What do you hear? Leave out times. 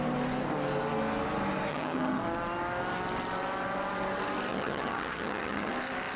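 The engines of several sports racing cars at full throttle, their notes climbing and dropping as they change gear and overlapping as the pack approaches.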